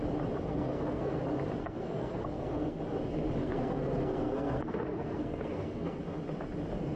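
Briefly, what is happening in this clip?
Mountain bike rolling along a dirt trail: a steady rumble of tyres and rattling bike parts, with a low hum.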